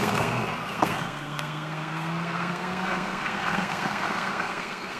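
Blender running, its motor churning ice, strawberries, bananas and milk into a frappuccino: a steady whirring hum, with a brief click about a second in.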